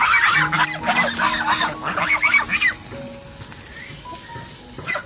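Chickens clucking busily, stopping about two and a half seconds in, over a steady high-pitched insect drone.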